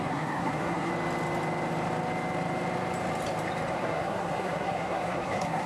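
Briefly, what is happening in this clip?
GM TDH-5303 transit bus's two-stroke Detroit Diesel engine pulling under way.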